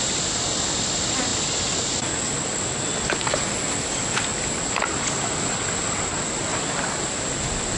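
Insects droning in a steady, high-pitched chorus, with a few sharp clicks in the middle.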